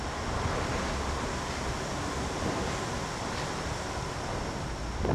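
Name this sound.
wind and traffic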